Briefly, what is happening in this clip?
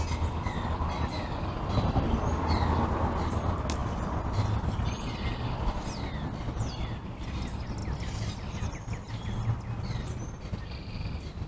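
Many short bird calls and chirps over a steady low rumble of road traffic.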